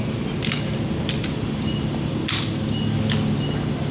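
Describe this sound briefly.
Daisy 953 single-stroke pneumatic air rifle firing a pellet.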